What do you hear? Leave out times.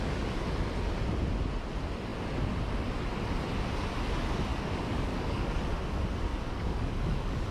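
Ocean surf breaking and washing up the sand in a steady rush, with wind on the microphone.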